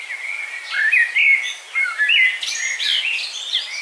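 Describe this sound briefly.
Wild birds chirping and singing in repeated short bouts.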